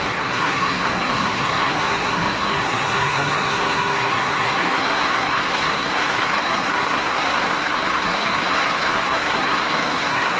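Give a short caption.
Steady, unchanging vehicle drone, like a large vehicle idling, with a constant high whine running through it.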